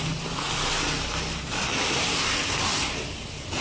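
Plastic packaging wrap being pulled and peeled off a fishing rod by hand, rustling and crinkling in several irregular spells.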